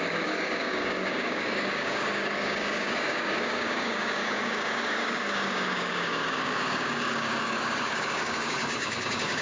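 Diesel engine of a street semi tractor under full load, dragging a pulling sled, running loud and steady. Near the end its note drops off and a high whistle falls away.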